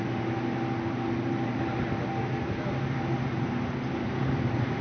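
Boat engine running steadily under way, a steady low drone with a fainter higher hum over it.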